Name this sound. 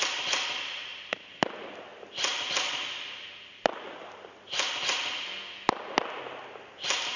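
airsoft gun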